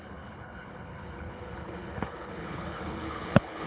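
Sydney Trains Waratah A-set electric train approaching the platform, its hum and rail noise growing steadily louder. Two sharp clicks cut through it, the louder one near the end.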